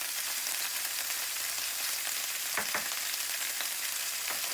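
Tomato wedges sizzling in hot mustard oil in a frying pan: a steady high hiss, with a couple of light ticks a little under three seconds in.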